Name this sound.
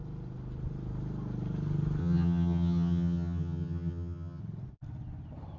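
vehicle engine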